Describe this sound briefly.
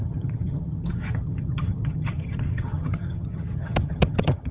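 Maltipoo puppy chewing and crunching dry dog food.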